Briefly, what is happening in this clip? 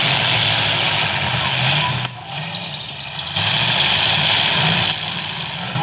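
Several V8 demolition-derby car engines revving hard, the pitch and loudness rising and falling in waves as the cars push against one another.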